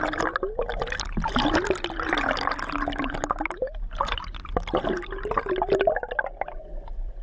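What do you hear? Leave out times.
Underwater sound as heard through a camera housing: muffled gurgling, bubbling water with a few sharp clicks.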